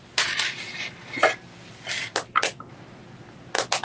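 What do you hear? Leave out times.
Hands handling a small silver pendant close to the microphone: a scattered run of soft clicks and brief rustles.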